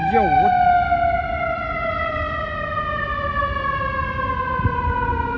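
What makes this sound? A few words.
siren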